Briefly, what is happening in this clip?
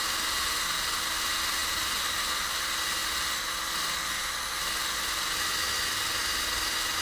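A drill spins a rubber nipple eraser pressed against a rubber grille seal, rubbing off old adhesive tape residue.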